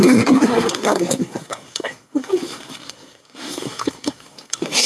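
Close-up wet licking and slurping mouth noises as Nutella is licked off a bare back. Muffled groaning voices come in the first second, then scattered short wet clicks.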